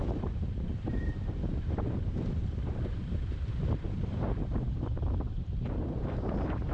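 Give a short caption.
Wind buffeting the microphone over the low rumble of an open safari vehicle driving along a dirt track, with scattered short knocks and rustles on top.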